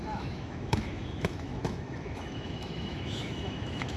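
Boxing gloves striking focus mitts: three sharp slaps about a second in, each about half a second apart.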